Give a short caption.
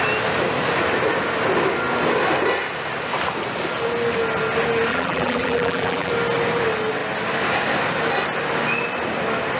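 Cat 340F UHD high-reach demolition excavator working its jaw attachment into a concrete building.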